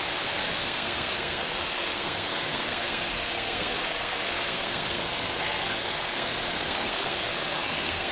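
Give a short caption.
Steady, even hissing noise of a running vial powder-filling line, with its conveyor and filler, and no distinct clicks or knocks.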